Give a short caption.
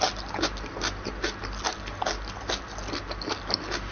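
Close-miked chewing and crunching of a spicy seafood salad with squid, in rapid irregular crackles, with a metal spoon scraping and clinking on the plate.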